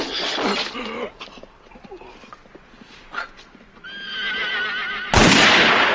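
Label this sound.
horse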